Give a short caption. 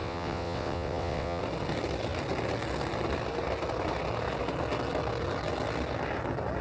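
Truck engine held at high revs through a burnout, with its tires spinning on the pavement in a loud, steady wall of noise.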